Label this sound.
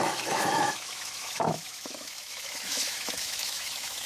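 dog splashing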